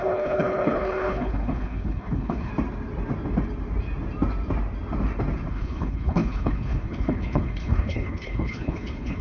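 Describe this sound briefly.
Steam locomotive's whistle blown in several long blasts with short breaks, sounding several notes at once, over the steady rumble and clickety-clack of the wheels on the rails, heard from aboard an open passenger car.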